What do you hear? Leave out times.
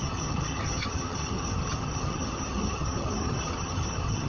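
Crickets chirping in a steady, evenly pulsing high trill.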